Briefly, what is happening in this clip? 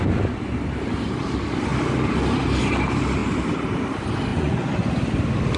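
Steady low rumble of outdoor background noise.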